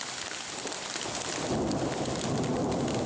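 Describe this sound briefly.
Hail pelting a tent, heard from inside: a dense, steady patter of many small hits.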